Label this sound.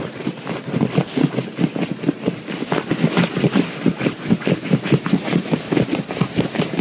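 dog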